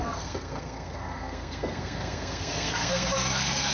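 Motor vehicle engine running, with a low hum and a hiss that grow louder near the end.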